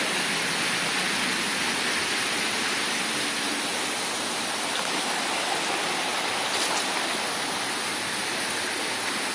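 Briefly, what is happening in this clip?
Shallow woodland stream rushing steadily over stones.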